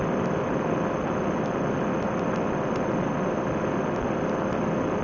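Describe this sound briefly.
Fresh Breeze Monster paramotor engine and propeller running steadily under climb power in flight. A steady hum sits over an even wash of engine and air noise, with no change in pitch.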